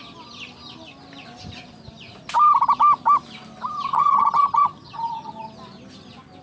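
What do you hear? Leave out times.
Zebra dove (perkutut) singing.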